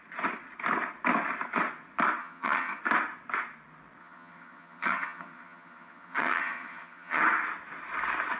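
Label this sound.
slime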